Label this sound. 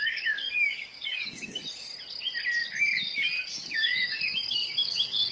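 cricket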